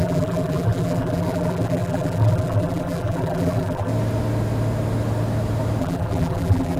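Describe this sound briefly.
Cessna 182R Skylane's six-cylinder Continental engine and propeller droning steadily, heard inside the cockpit, with a steady higher whine over the low drone.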